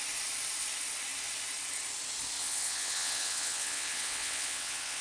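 Marinated chicken legs sizzling in hot oil on a preheated grill pan: a steady hiss.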